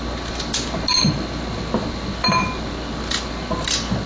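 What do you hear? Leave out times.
Irregular light clicks and clinks as hand-cut wedges of raw red potato drop into a glass bowl and the paring knife knocks against them, a few of the hits ringing briefly off the glass.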